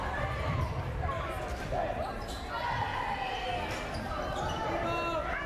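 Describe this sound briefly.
Basketball dribbled on a hardwood gym court during live play, mixed with the voices of players and spectators echoing in the large hall.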